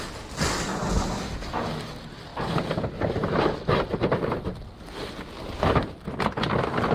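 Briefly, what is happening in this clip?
Black plastic trash bags and clear plastic ornament containers rustling, crinkling and knocking as they are rummaged through and shifted by hand.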